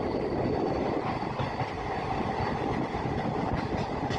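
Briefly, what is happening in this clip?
Passenger train coach running along the track: a steady rumble with irregular sharp clicks as the wheels pass over rail joints.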